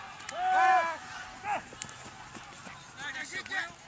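Voices shouting across an open field during a football play: one long call about a second in, then a short call and a few scattered shouts near the end.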